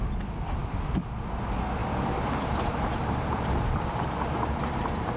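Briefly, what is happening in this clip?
Dump truck's diesel engine running steadily while its tipper bed is raised to dump a load of soil.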